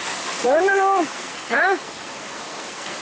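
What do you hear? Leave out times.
Shallow stream running over rocks: a steady hiss of flowing water.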